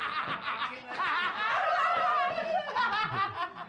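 A group of men laughing hard together, in several bursts that fade toward the end.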